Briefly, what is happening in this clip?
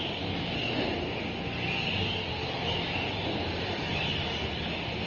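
Several electric 4WD short-course RC trucks racing, their motors whining in rising and falling pitch as they accelerate and brake through the corners, over a steady background of track and hall noise.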